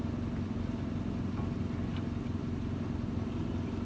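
Vehicle engine idling steadily: a low, even hum that holds the same pitch throughout.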